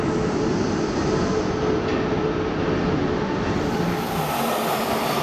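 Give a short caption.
Subway train running through an underground station with a loud, steady rumble and hum.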